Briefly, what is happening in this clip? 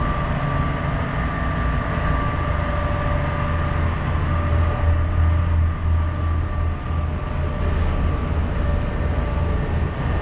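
Boat engine running steadily at cruising speed.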